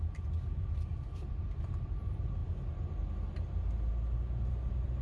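Engine and road noise heard inside the cabin of a moving 2009 Hyundai Santa Fe: a steady low rumble that grows heavier about three and a half seconds in.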